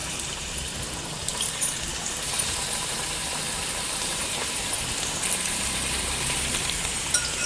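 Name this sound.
deep frying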